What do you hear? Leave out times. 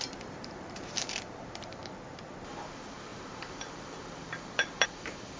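Kitchen utensil sounds.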